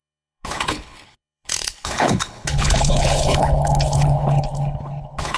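Mechanical-sounding clicks and ratcheting in short bursts, then a falling sweep. After that a steady low hum runs under rapid clicking for about three seconds and cuts off suddenly near the end.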